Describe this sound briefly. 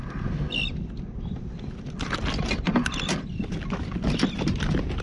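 Wind rumbling on the microphone.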